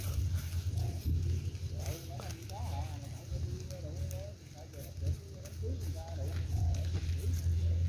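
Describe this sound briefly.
A hand scraping and raking through dry leaf litter and loose soil at the base of a tree, over a steady low rumble.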